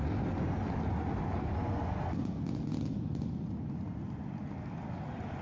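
Fireworks going off above the stadium: a quick run of sharp pops and crackles about two and a half seconds in. They sit over a steady low rumble from the jet flyover and the crowd.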